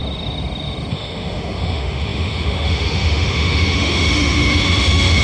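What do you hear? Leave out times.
Double-deck electric suburban trains running past on the tracks.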